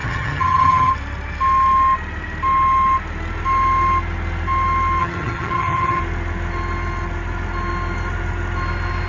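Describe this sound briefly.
Mitsubishi MG300 motor grader reversing.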